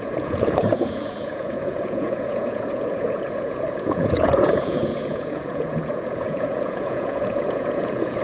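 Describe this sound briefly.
Air bubbling underwater: a steady rush of bubbles, heard through the water.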